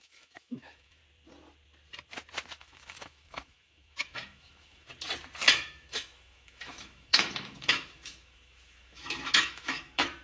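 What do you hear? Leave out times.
Irregular metallic clinks and clanks from a hand-lever pipe bender being worked: steel locating pins lifted and dropped into the bender's holes and a stainless steel tube knocking against the frame.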